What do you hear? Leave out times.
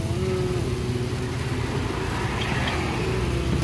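Street traffic with motorcycles going by: a steady engine rumble that swells and fades several times.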